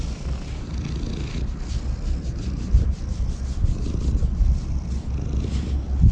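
A domestic cat purring steadily close up while it is stroked on the head and cheeks. A soft low thump about two and a half seconds in and a louder one near the end.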